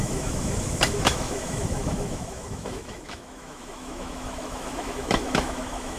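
A small rail cruising cart rolling along the track: a steady rumble of steel wheels on the rails, with a pair of sharp clicks each time its two axles cross a rail joint, three times.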